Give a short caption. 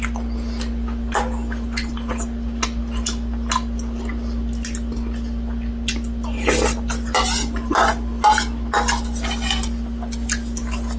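A man eating seonji-gukbap from a stainless steel bowl with a metal spoon: close-up chewing and spoon clicks on the bowl, in three bouts with quieter pauses between, over a steady low hum.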